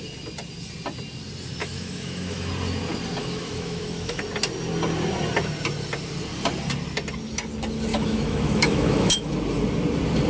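A vehicle engine hums steadily and grows louder toward the end. Over it come scattered metallic clicks of a wrench working the bolts of the front stabilizer-bar bushing clamp.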